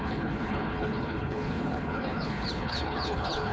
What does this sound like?
Soundscapes > Urban
Sevilla bells birds cars 19 may 2024
Sounds of church bells pealing, birds tweeting and distant traffic in Seville, Spain in 2024. Recording device: Samsung smartphone.
Spain, birds, Sevilla, church-bells